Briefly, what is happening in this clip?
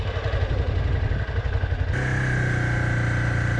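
Honda CRF trail motorcycle's engine running steadily at riding speed.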